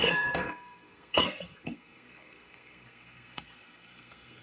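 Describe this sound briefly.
A glass pot lid with a steel rim clinking against a stainless steel pot as it is lifted off.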